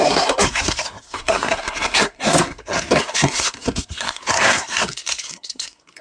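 Cardboard trading-card blaster box being pried open and its stack of foil card packs slid out: a run of irregular scrapes, rubs and tearing of card, with a few short sharp knocks.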